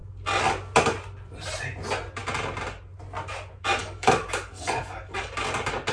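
Weight bench clattering and creaking in bunches of metallic knocks and rattles as the legs are raised and lowered through leg raises, over a steady low hum.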